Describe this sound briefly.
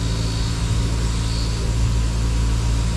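Electric bench grinder running steadily with a soft wire wheel, an old wooden knife handle held lightly against the spinning wheel to brush it clean.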